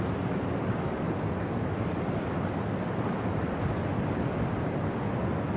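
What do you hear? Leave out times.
Steady, even rush of distant ocean surf, with no single wave breaks standing out.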